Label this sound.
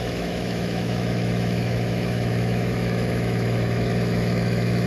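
tractor engine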